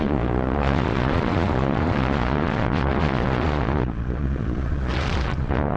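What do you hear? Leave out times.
Wind rushing over the camera microphone of a riding e-scooter.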